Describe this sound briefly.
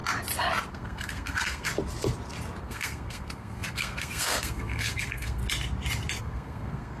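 Oyster shells being pried apart by gloved hands: an irregular run of sharp clicks and scrapes of shell on shell.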